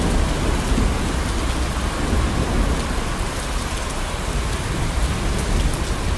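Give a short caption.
Steady rain falling.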